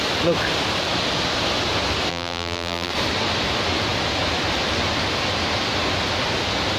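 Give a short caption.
Steady, even rush of water from a 60-metre-high waterfall.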